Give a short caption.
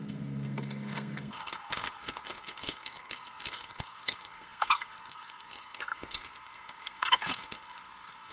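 Irregular light metallic clicks and clinks as a sheet-metal inter-cylinder baffle and its spring hook are worked into place between the cylinders of a Lycoming O-320 aircraft engine.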